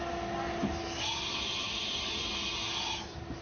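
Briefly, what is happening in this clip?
CNC vertical mill drilling a hole into solid brass bar with a large twist drill.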